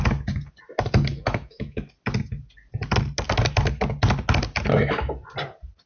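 Typing on a computer keyboard: quick runs of keystrokes broken by short pauses.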